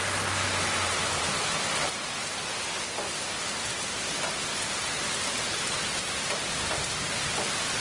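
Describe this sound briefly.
Very heavy rain pouring down in a steady hiss, with water running off the pavement.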